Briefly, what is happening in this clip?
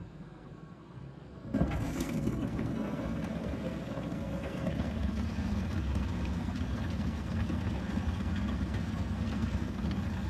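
Heavy water pouring onto a Hyundai Creta's roof, sunroof glass and windows, heard from inside the cabin. Over a quiet engine hum.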